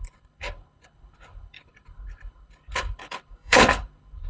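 Screwdriver prying at a DVD player's chassis and power supply board, giving scattered light clicks and scrapes of plastic and metal parts. A few sharper clicks come about two and a half seconds in, followed by the loudest, a brief clatter, and one more click near the end.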